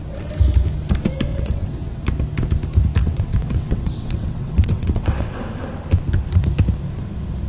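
Typing on a computer keyboard: an uneven run of key clicks as an email address is typed in.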